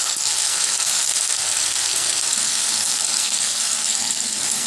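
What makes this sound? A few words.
frying onions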